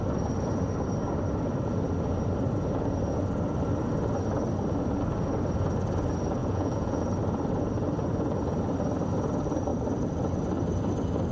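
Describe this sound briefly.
Sikorsky S-64 Skycrane heavy-lift helicopter hovering low while it takes on water. It makes a loud, steady rotor and twin-turbine noise with a thin, high, steady turbine whine above it.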